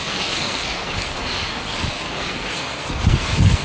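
Steady outdoor background noise, with a few soft knocks near the end, likely from handling the horse's head and halter.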